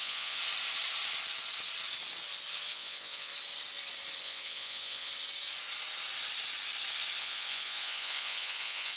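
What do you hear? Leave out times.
Angle grinder running and grinding steel held in a bench vise: a steady motor whine under a loud grinding hiss.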